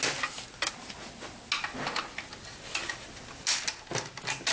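Hard plastic parts of a Jura brew group clicking and knocking as its side cover is worked free with fingers and a small screwdriver. Irregular ticks run throughout, with a louder run of clicks near the end as the last hook comes free.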